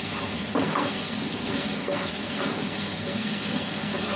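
Sliced onions sizzling in hot ghee (minyak samin) in a wok, stirred with a wooden spatula that scrapes and taps the pan in repeated strokes, two sharper ones about a second in.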